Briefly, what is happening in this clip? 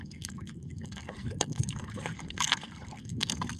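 A hand sloshing and raking through shallow water and sandy mud while digging for clams, with many small sharp splashes and drips over a steady low rumble.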